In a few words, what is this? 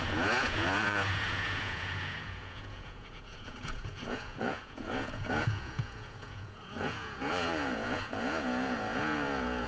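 dirt bike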